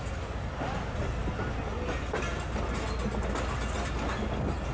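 Passenger train at the platform: a steady low rumble with a few sharp knocks in the second half, in the manner of rail coaches clanking on the track.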